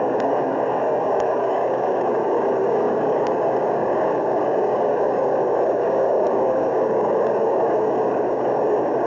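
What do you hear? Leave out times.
Grumman F-14A's twin Pratt & Whitney TF30 turbofans running at full thrust in afterburner as the jet takes off and climbs away, a steady loud rush of jet noise.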